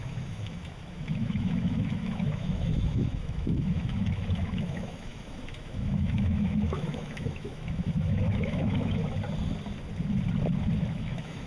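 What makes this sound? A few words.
underwater water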